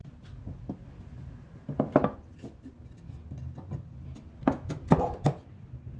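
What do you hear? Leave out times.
Wood knocking on wood as the pieces of a mortise-and-tenon joint are fitted together and set down on a wooden workbench.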